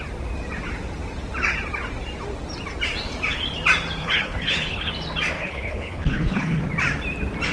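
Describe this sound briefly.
Small songbirds chirping and singing in the surrounding trees: many short high calls scattered throughout, over a faint steady outdoor background.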